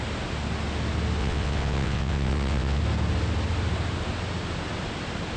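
Steady, dense rushing of a creek and waterfall in flood, swollen by snowmelt and heavy rain.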